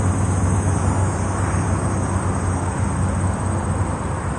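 Night-time crickets trilling steadily at a high pitch over a low, even background hum.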